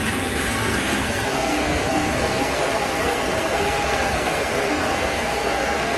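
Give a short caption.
3D printers running mid-print: a steady whir of cooling fans, with motor whines that shift pitch in steps as the print heads move.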